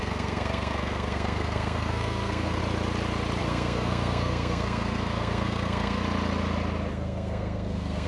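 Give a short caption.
1952 REO army truck's engine idling steadily, running again after sitting for years.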